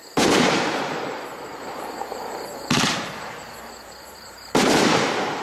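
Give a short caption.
A Red Lantern 'Unusual Style' 500-gram, 18-shot fireworks cake firing its shots in sequence.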